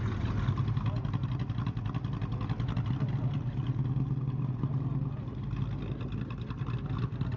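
Classic Mopar muscle cars, a Dodge Charger and then a Plymouth Barracuda, driving slowly past at low revs, their engines giving a deep, steady exhaust note.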